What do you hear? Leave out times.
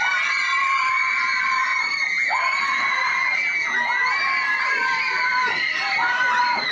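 A group of children screaming together.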